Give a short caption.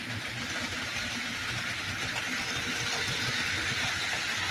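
HO scale model train rolling along its track.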